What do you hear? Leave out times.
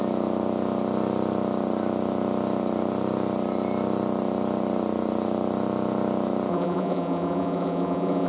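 A steady engine-like machine drone with a low hum that wavers slightly in pitch.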